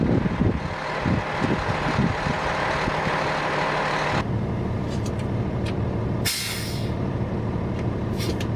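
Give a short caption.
Fire engine's diesel engine running.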